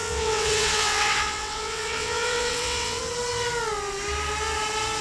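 Electric motors and propellers of a Z-2 bi-copter (dual-rotor RC helicopter drone) whining steadily in flight, the pitch wavering slightly and dipping briefly about four seconds in as the rotor speed changes.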